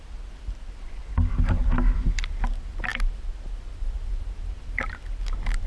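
Underwater audio from a camera moving through shallow lake water: a low rumble of water against the camera with sharp clicks and knocks, with a muffled hum near the end.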